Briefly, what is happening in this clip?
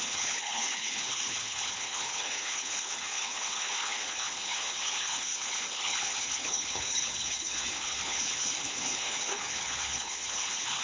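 Sawmill band saw ripping lengthwise through a mahogany log.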